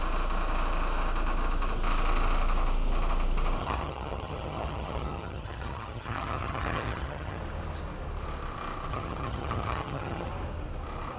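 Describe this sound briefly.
Mercedes-Benz O 405 N city bus's rear engine idling at a standstill, a steady low drone.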